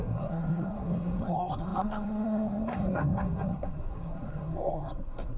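Abarth 695's 1.4-litre turbocharged four-cylinder engine running under load, heard from inside the cabin. Its note rises slowly and then drops to a lower pitch about two and a half seconds in.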